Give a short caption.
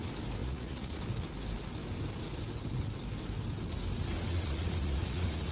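Heavy rain drumming on a car's windscreen and roof, heard from inside the car as a steady dense hiss.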